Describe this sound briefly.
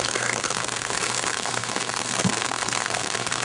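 Steady patter of rain, a dense crackle close to the microphone, with no break.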